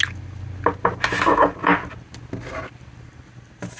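Small plastic fountain pen ink sample vial being handled and its cap twisted off: a run of light clicks and rubbing, the sharpest click a little under two seconds in, with a few fainter clicks after.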